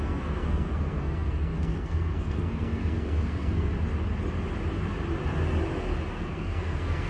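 Steady low rumbling background noise, with no clear single event in it.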